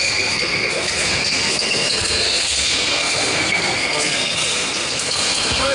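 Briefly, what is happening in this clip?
Fencers' shoes squeaking and pattering on the sports-hall floor as they move up and down the piste, with scattered sharp knocks and voices in a reverberant hall.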